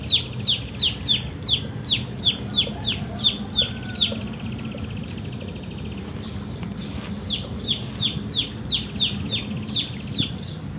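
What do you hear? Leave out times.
A bird calling.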